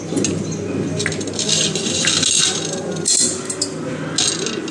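Stainless steel mixer-grinder jar holding raw green peas being handled as ingredients go in, giving scattered sharp metallic clinks and taps, about six in all, with faint rattling between.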